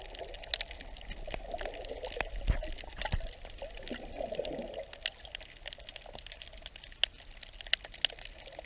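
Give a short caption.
Underwater sound through a submerged camera.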